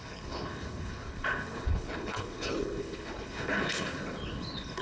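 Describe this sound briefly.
Scattered clicks and knocks of movement and handling.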